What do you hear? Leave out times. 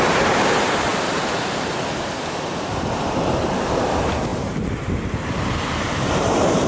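Ocean surf washing on a beach, rising and falling in swells, with wind gusting on the microphone and a few abrupt breaks in the sound.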